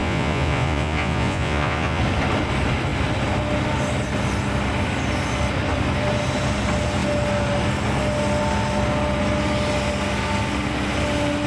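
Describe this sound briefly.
A 20-tonne-class hydraulic excavator's diesel engine and hydraulics running steadily under load while the boom and bucket work, heard from the cab: a constant heavy rumble with a few steady tones that fade in and out.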